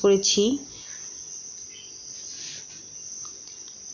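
A woman's voice for under a second at the start, then near silence with a faint, steady high-pitched whine.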